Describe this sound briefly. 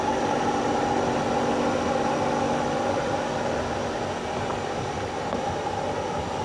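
Pool filter pump running steadily, a constant motor hum while the pool is vacuumed.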